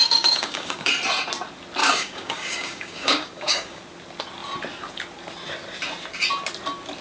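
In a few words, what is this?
cutlery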